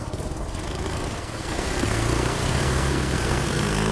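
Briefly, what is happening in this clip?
Motorcycle engine running as the bike rides a rough, muddy trail, its revs rising and falling.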